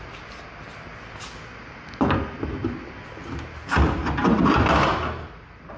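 Square aluminium tubing knocking and clattering against its deck mount and the boat's aluminium as it is handled and set in place. There is a single knock about two seconds in, then a longer run of rattling knocks a little before the end, the loudest near its close.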